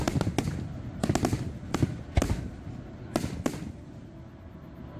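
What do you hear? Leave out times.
Fireworks display: a dense barrage of aerial shells bursting, with many sharp bangs in quick succession.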